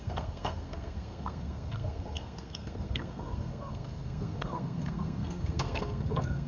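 Scattered light clicks and clinks of spoons and bowls at a meal, with faint chewing, over a low steady hum.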